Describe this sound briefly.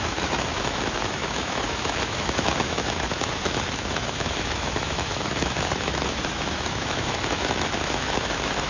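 Heavy rain falling steadily on pavement and street, a dense even hiss.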